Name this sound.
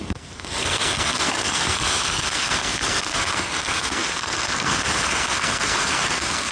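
sled on snow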